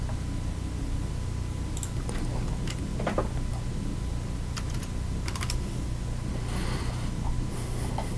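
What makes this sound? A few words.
computer mouse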